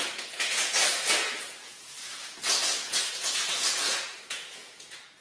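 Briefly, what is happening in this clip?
Adhesive tape being pulled off its roll in repeated strips, a harsh ripping sound each time, while a rolled tatami mat is taped shut for a test cut.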